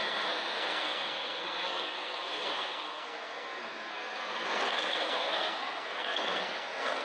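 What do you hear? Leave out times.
Radio-controlled scale Mercedes-Benz Arocs tipper truck driving with a low-loader trailer in tow, a steady mechanical whir with a few swells in level.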